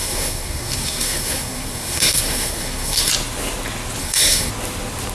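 Kitchen scissors snipping into soft bread dough: three sharp snips about two seconds apart, with fainter snips between them, over a faint steady hum.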